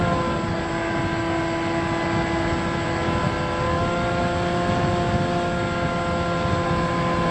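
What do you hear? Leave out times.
Electric motor and propeller of a Bixler 3 RC plane running steadily in flight, heard from a camera mounted on the plane.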